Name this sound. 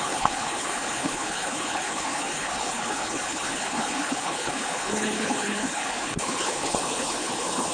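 ambient noise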